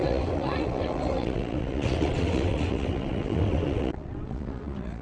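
New York City subway car in motion, heard from inside: a loud, steady rumble and rattle of the moving train. It cuts off suddenly about three and a half seconds in, giving way to quieter city street noise.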